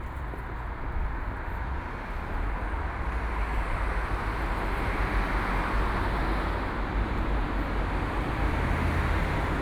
Schwanthalerstraße, 慕尼黑德國 - walking in the Street
Walking on the streets at night, Traffic Sound, Voice from traffic lights
Munich, Germany, May 2014